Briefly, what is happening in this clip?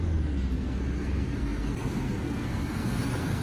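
Steady city road traffic noise, with buses and cars passing on a busy road.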